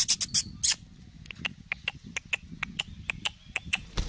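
Rapid run of short, high squeaking clicks, about five a second, with a few sharper clicks in the first second: a falconer's mouth-squeak call luring a young hobby falcon to the meat on his fist.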